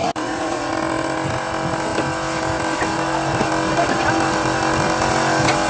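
A machine running steadily: a constant mechanical hum with a few faint ticks, broken once by a very short drop-out near the start.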